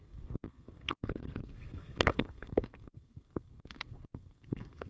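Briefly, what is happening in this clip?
Water sloshing and gurgling close to the microphone as a sturgeon is held in the water against a boat's hull, with irregular sharp splashes and knocks.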